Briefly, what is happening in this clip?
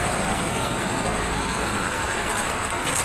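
Heavy diesel truck engine running steadily in a low rumble.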